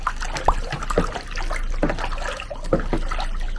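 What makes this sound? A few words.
water splashing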